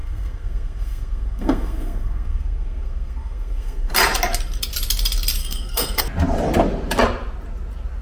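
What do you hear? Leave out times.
Kitchen drawers sliding open and shut.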